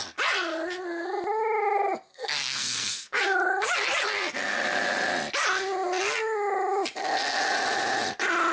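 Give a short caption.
Pomeranian growling: a run of long, wavering growls, one after another with short breaks.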